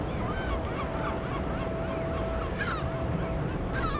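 Birds calling again and again in short calls that bend up and down in pitch, over a steady low rumble and a faint steady hum that comes and goes.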